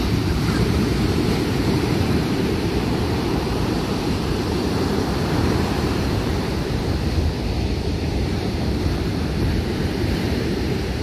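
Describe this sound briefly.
Ocean surf breaking and washing up a sandy beach, with wind rumbling on the microphone.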